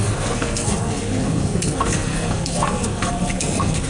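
Wooden pestle knocking in a clay mortar while a spoon turns the mix: som tam pounding and tossing. Irregular knocks and clicks, a few each second.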